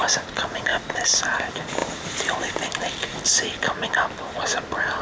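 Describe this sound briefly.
A man whispering, reading a children's story aloud, with crisp hissing s-sounds standing out.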